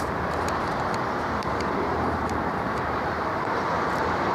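LEGO Technic RC car driving on rough asphalt: a steady whirr of its electric motors and gears mixed with tyre noise, with sharp clicks about one and a half and three and a half seconds in.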